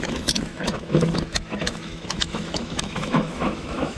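Full-suspension mountain bike descending a rocky, rooty dirt singletrack: many quick clicks and knocks of the bike rattling over rocks and roots, over a steady low rumble of tyre noise.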